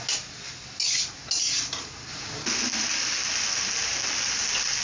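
Metal spoon knocking and scraping against an iron kadai while a spiced raw-banana masala is stirred, with three sharp clicks in the first two seconds. About two and a half seconds in, a steady frying sizzle takes over.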